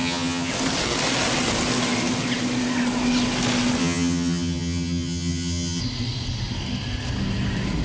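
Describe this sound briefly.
Eerie sound-design drone: a dense low rumble with a few long held tones over it.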